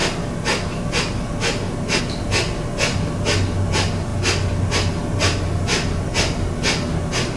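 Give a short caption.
A woman doing breath of fire.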